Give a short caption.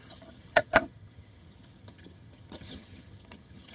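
The curved D2 steel blade of a Brous Blades Enforcer karambit cutting through twine.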